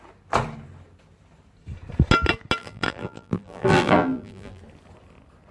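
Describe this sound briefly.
Things being handled and set down on a tabletop: a series of sharp knocks and clinks, some ringing briefly.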